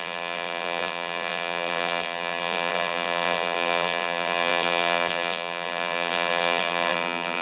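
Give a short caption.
Electric arc welding on steel snowblower skid shoes.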